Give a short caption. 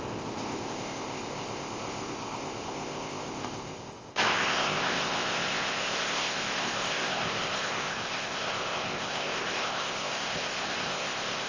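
Rain.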